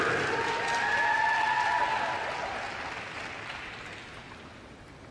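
Applause from a small arena crowd at the end of an ice-dance routine, dying away over the last few seconds.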